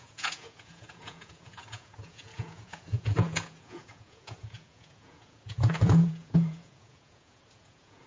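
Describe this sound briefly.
Hands handling a hair dryer's power-cable wires and opened plastic housing: irregular rustles, scrapes and small clicks in clusters with short pauses.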